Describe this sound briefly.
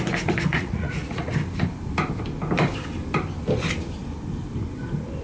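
A steel hand chisel paring a wooden plug, with scraping and a run of sharp clicks and taps as the blade works the wood and tools are handled.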